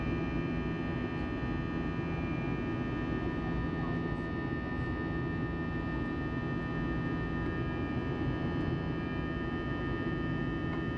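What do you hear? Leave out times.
Jet airliner cabin noise in flight after takeoff: the turbofan engines and airflow heard through the fuselage as a steady, loud noise.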